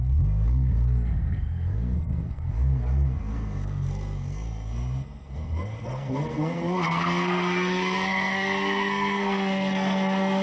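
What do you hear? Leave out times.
A 2000 Pontiac Sunfire's four-cylinder engine doing a burnout.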